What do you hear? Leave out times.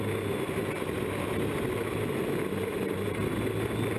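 The electric motors and propellers of an FPV multirotor drone, heard from its own onboard camera. They make a continuous buzzing rush whose pitch steps up and down several times as the craft flies.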